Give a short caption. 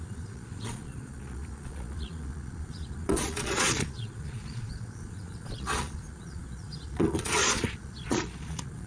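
Two shovels scooping loose sawdust and tossing it into a tractor's steel front-loader bucket.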